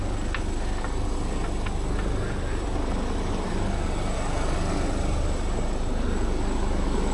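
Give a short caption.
Helicopter running nearby.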